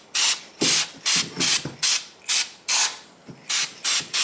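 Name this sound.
aerosol spray can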